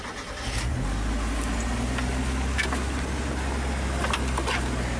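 Mazda Miata's four-cylinder engine, heard from inside the cabin, comes in about a second in and then runs at a steady idle. A few light clicks sound over it.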